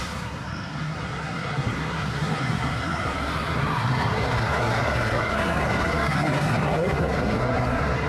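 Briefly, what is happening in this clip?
Geismar VMT water jetter rail vehicle approaching and passing.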